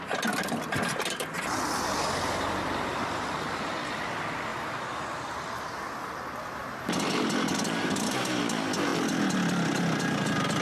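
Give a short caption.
Vespa scooter engine being kick-started: a series of clattering kicks.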